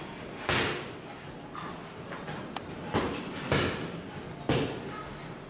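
Boxing gloves striking focus mitts: a string of sharp smacks, irregularly spaced about a second apart, each with a short echo of a large room.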